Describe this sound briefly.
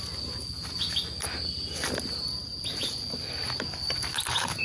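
Footsteps and rustling over a steady high-pitched insect drone.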